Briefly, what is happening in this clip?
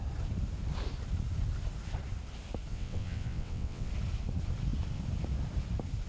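Wind buffeting the camera microphone during a fast ski descent: a loud, steady low rumble. Skis scraping over the snow add a hiss and scattered clicks.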